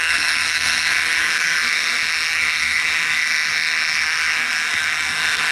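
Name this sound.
hair clipper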